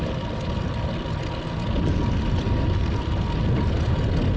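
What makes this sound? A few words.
wind noise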